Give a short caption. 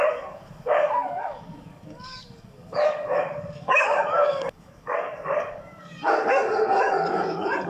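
Dogs barking in rapid runs of barks, with short pauses between runs.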